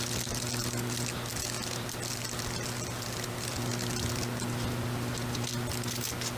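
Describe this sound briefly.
Small faint clicks and crinkles of plastic candy-kit trays, a plastic spoon and packets being handled, over a steady low hum and hiss.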